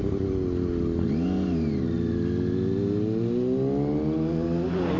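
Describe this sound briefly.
Motorcycle engine heard from the rider's seat, its note sinking and rising as it rides.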